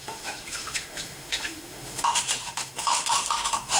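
Hot water trickling onto tomato paste in a ceramic bowl, then a spoon stirring and clinking against the bowl in quick, irregular taps that ring briefly, busiest in the second half.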